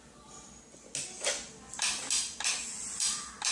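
Light, irregular clicks and knocks, about eight in the second half, from handling an electric nail drill: plugging a cord into the front of its control box and picking up the handpiece.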